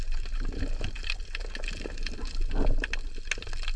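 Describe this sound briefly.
Underwater sound heard through a camera on a speargun: faint crackling and clicking over a low water hiss.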